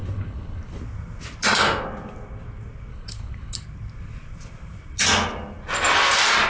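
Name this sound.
whistling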